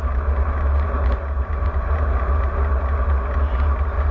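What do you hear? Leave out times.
Steady wind rumble on an action camera's microphone on a moving road bike, mixed with road bike tyres rolling on asphalt.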